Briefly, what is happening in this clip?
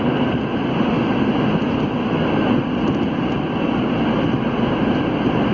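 Alsthom NS 74 rubber-tyred metro train running through a tunnel, heard from inside the car: a steady, even running noise with no letup.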